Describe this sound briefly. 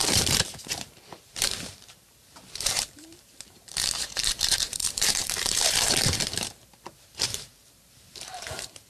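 Foil trading-card pack wrappers being torn open and crinkled in hand, in irregular bursts with short quiet gaps between them.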